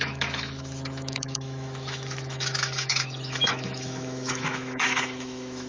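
A few sharp clicks and clinks at a parking pay station as it is fed, the loudest about a second and a half, nearly three and a half and about four and a half seconds in, over a steady low hum.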